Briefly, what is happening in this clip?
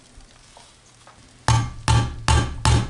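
Small metal clicks, taps and scrapes from handling and assembling the parts of a pressed-steel Wyandotte toy dump truck.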